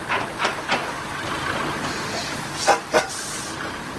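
Fowell steam traction engine: a few sharp, rhythmic steam beats, about three a second, give way after about a second to a steady hiss. About three seconds in come two sharp metallic clanks and a short burst of hissing steam.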